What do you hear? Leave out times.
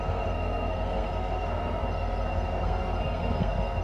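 Vossloh Euro 4000 diesel locomotive standing with its EMD 16-710 two-stroke V16 engine idling steadily, a constant droning hum.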